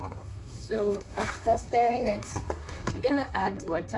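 A person talking quietly in a small room, with short phrases and pauses.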